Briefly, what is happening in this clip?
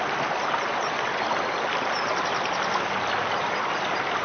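Steady, unbroken rush of flowing water, like a stream or spring outflow.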